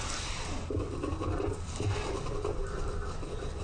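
A pen tip scratching into the wax layers of an encaustic painting board in short strokes, carving a line, pressed hard to cut it deeper.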